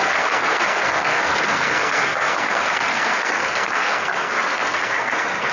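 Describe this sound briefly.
Audience applause.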